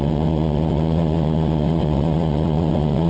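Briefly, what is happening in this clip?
Texan 550 light sport aircraft's piston engine and propeller droning at a steady cruise setting, heard from inside the cockpit, with one constant low pitch that doesn't change.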